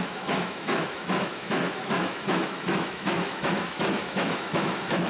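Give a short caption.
Steam locomotive exhaust beats as it pulls away under steam.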